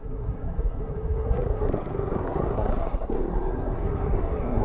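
Bajaj Pulsar RS200's single-cylinder engine pulling under way, its note climbing steadily from about three seconds in as the bike accelerates, over a heavy low rumble of wind and road.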